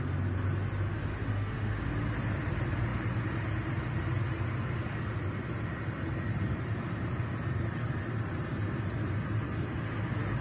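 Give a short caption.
Scania K380 coach's DC12 06 inline six-cylinder diesel engine running steadily, a deep drone with a faint high whine above it.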